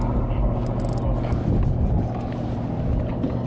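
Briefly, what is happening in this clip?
Boat motor running steadily in a low, even hum.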